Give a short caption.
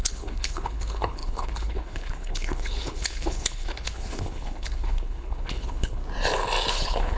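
Close-miked eating sounds: chewing with many quick wet clicks and smacks, and a few longer sucking noises.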